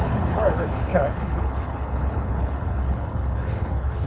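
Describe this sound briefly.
Backswords striking together in a fencing exchange.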